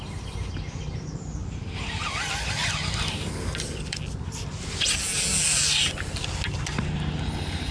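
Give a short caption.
Steady low rumble of wind on the microphone, with a few sharp clicks and two short hissing stretches from a baitcasting rod and reel being handled and cast.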